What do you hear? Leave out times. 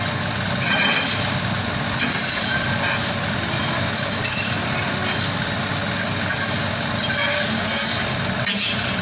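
Kobelco SK75 excavator's diesel engine running steadily as the machine tracks up the ramp onto a truck bed, with scattered clanks of steel tracks and a few short high squeaks.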